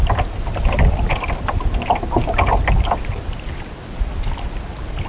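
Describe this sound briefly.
Water slapping and splashing against the hull of a 16-foot Prospector canoe under way.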